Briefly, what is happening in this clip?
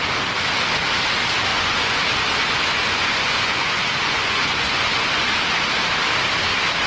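Hail and heavy rain pelting roofs and the ground in a loud, steady, dense hiss that does not let up.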